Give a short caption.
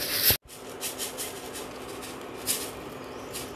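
Puffed rice grains rustling with light scattered crackles as they are stirred in the pan, over a faint steady hum.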